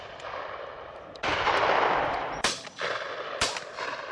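Shotguns firing at driven game birds: two loud shots about a second apart in the second half, with fainter, more distant shots from other guns around them. A loud rushing noise swells for about a second just before the first loud shot.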